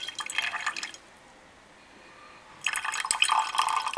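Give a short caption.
Potassium nitrate solution poured slowly from a glass beaker into a glass beaker of cobalt(II) chloride solution, in about six separate trickles and splashes.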